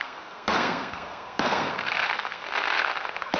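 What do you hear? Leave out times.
Aerial fireworks display.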